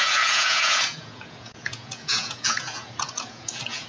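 A loud steady hiss that cuts off suddenly about a second in, followed by scattered light clicks of a computer keyboard and mouse, several a second and irregular.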